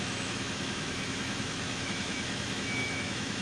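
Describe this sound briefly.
Heavy road-repair machinery's diesel engine running at a steady drone, with no change in level.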